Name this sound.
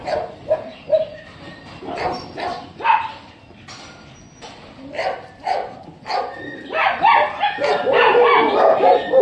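dog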